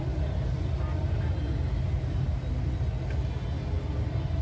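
Turbocharged Toyota Supra engine idling steadily, a continuous low rumble.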